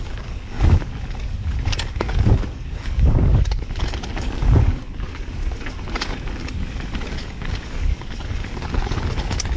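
Mountain bike riding along a rough dirt forest trail: steady tyre and wind noise with low rumble, with the bike thudding and rattling over bumps several times, the heaviest knocks about a half, three and a half and four and a half seconds in, and lighter clicks and ticks later on.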